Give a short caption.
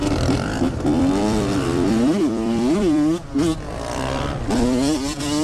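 Dirt bike engine heard from on board, revving up and down over and over as it is ridden.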